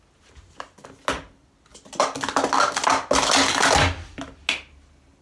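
Plastic sport-stacking cups clattering in a fast run of about two seconds as three stacks of three cups are stacked up and down (a 3-3-3 sequence), with a few light taps before it and one after.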